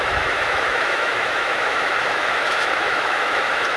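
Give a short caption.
Steady rush of running stream water.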